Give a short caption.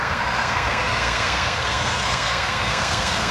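Lorries and cars passing on a wet road: a steady hiss of tyres through spray over the low drone of diesel engines.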